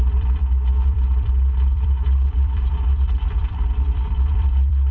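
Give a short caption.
ATV engine running steadily, with a heavy low rumble.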